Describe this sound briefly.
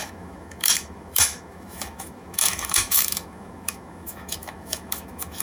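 Leica M7 rangefinder put through its shutter speeds: a series of sharp clicks as its cloth focal-plane shutter is fired again and again, several coming in close pairs or small clusters. Fainter ticks come from the shutter-speed dial being turned between releases.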